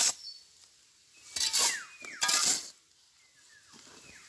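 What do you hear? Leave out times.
Metal shovels scraping and scooping through a gravel, sand and cement mix on bare ground as it is mixed by hand, in a dozen or so irregular short strokes.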